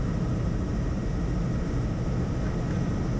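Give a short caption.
Helicopter running steadily: an even low rumble from the rotor and engine, with a steady thin whine above it.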